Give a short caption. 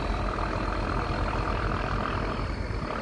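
Fishing boat's diesel engine running steadily.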